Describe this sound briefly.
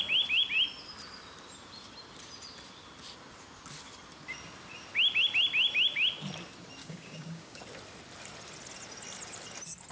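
Birds singing.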